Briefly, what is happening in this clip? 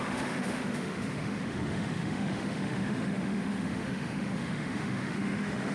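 Freight train passing close by.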